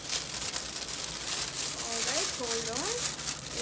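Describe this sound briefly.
Crinkling and rustling of a clear plastic bag and shredded paper packing filler being handled by hand, with many small irregular crackles.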